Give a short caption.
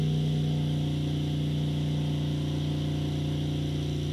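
Steady droning hum from a toilet.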